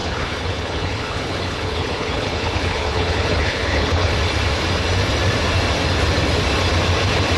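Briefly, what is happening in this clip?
Passenger coaches rolling slowly along the rails during shunting, moved by a CFR 060-DA (LDE2100) diesel-electric locomotive whose Sulzer diesel engine runs with a steady low drone. The sound grows steadily louder as the train comes closer.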